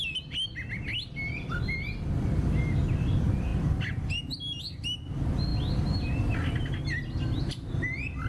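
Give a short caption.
Male oriental magpie-robin singing.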